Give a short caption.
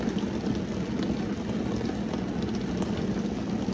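Steady rain drumming on a car's windscreen and roof, heard from inside the cabin as a dull, even patter with the odd sharper drop tick.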